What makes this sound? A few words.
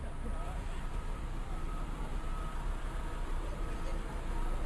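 construction machinery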